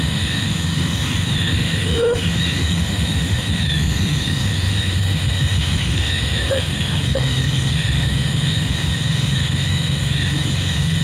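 Night insects chirring steadily over a faint low hum, with three short chirps: a louder one about two seconds in and two more near the middle.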